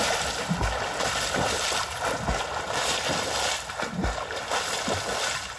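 Lake water splashing as a swimmer plunges in headfirst, then splashing with his strokes as he swims away.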